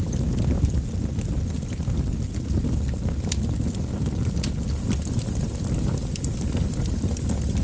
Soundscapes > Nature
Burning Bag of Pinecones
A recording of a bag of pinecones burning atop a wood fire in a brick fireplace. Equipment: Pair Omnidirectional Clippy EM272 Microphones.
Wind, Field-Recording, fire, Atmosphere, Leaves, Park, Ambient, pinecones